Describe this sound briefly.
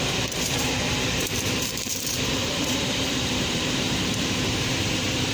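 Steady mechanical hum with a constant low tone from a 240A three-side-seal packing machine running, with light crinkling and clicks of small plastic salt sachets being handled.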